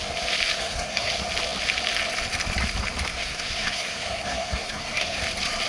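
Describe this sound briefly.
Mountain bike ridden fast along a dirt trail: a steady rush of tyre noise and wind on the microphone.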